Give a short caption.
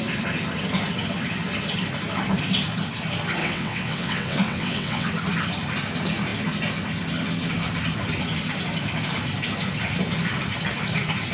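Aquarium water running and splashing steadily, like a tap left on, with a low hum underneath.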